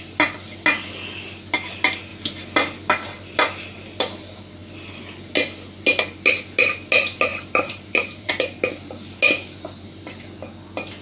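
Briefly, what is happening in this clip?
Metal kitchen tongs clicking and tapping against a glass baking dish and pasta while béchamel sauce is spread over penne: many irregular sharp clinks, sometimes in quick clusters.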